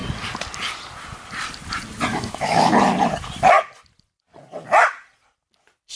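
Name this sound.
dog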